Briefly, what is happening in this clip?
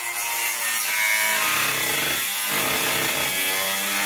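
Angle grinder grinding the TVR's steel chassis tube, throwing sparks, as the chassis is cleaned back ready for paint.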